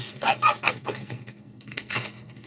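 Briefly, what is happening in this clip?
Utility knife blade cutting through packing tape on a cardboard box.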